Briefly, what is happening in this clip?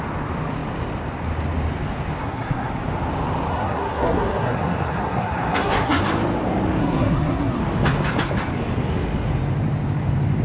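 Fire engine's diesel engine running.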